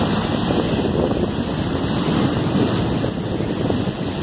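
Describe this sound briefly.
Steady wash of sea surf breaking on the shore, mixed with wind buffeting the microphone.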